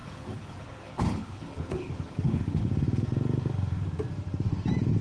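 Flatbed truck's engine running with a fast, even pulsing, growing louder about two seconds in. One sharp knock comes about a second in.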